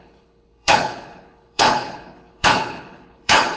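A hammer striking a pickle fork wedged between the drag link end and the pitman arm, five sharp ringing metal blows a little under a second apart, driving the fork in to break the tapered joint loose.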